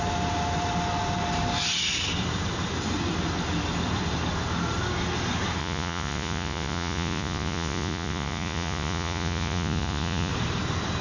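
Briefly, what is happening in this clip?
JR Central HC85 series hybrid diesel train pulling away: short hisses of air release.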